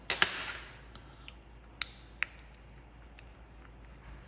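Sharp clicks and taps of hard resin and plaster being handled: a screw-retained resin implant denture being worked loose from its plaster model after its screws are undone. Two loud clicks come close together just after the start, then two smaller ones about two seconds in.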